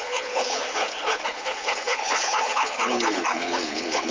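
A dog panting in short, irregular breaths, with a brief wavering vocal sound about three seconds in.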